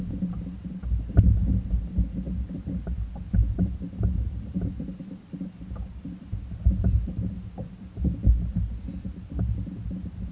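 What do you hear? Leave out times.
Low rumble and irregular thumps of water against a kayak hull, picked up through the camera mounted on the kayak, with scattered small clicks.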